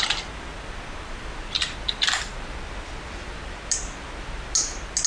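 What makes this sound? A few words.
computer keyboard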